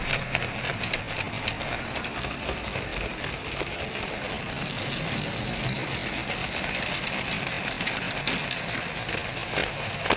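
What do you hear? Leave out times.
Model train running along the track, heard from a small camera riding on a wagon: a steady rattling rumble with a low hum underneath and a few sharp clicks.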